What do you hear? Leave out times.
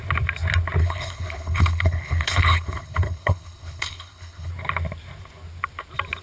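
Handling noise from an action camera mounted on a paintball marker's barrel as the marker is carried: a steady low rumble with irregular knocks and clicks.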